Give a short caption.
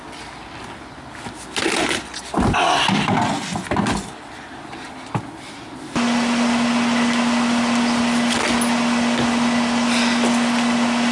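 Unicycle landing hops on a wooden deck.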